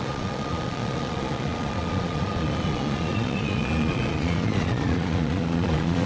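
Siemens Taurus electric locomotive at the head of a Railjet train approaching slowly, its rumble growing steadily louder. Over it sit a steady high tone and a whine that falls in pitch about halfway through.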